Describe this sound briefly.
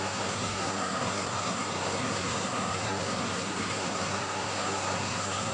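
Diesel machinery running in a ship's engine room: a loud, steady drone made of a low hum and a constant high whine.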